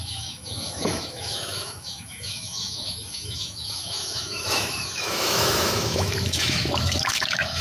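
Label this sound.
water splashing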